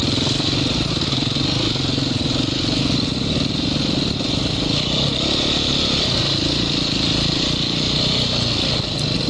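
Engine of a KTM off-road motorcycle running as it is ridden along a dirt trail, its note rising and falling a little with the throttle.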